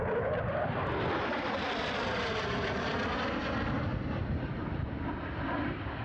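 F-35 fighter jet's engine running loud and steady as the aircraft passes, the sound sweeping down and back up in pitch over a few seconds.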